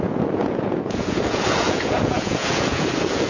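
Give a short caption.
Wind buffeting the microphone on a sailing yacht under way, with the rush of choppy water along the hull.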